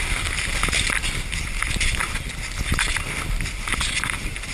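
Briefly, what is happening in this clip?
Handling noise on an action camera's microphone: a low rumble with irregular short scratchy clicks, something rubbing against the covered camera.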